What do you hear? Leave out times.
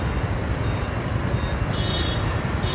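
Steady low rumble of motorbike and car traffic at a busy intersection, with several short horn toots from passing vehicles.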